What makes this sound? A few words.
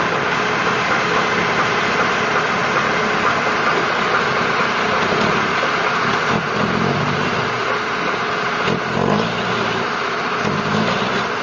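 dump truck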